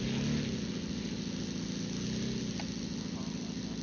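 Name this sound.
model aircraft engine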